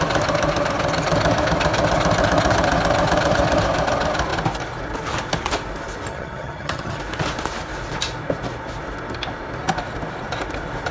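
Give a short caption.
Brother Project Runway sewing machine stitching a patch onto a leather vest, in two runs.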